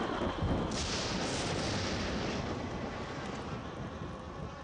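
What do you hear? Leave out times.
A steady low hum.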